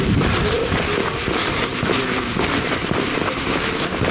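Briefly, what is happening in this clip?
Footsteps of a walker on a tarmac lane, steady walking steps close to the microphone.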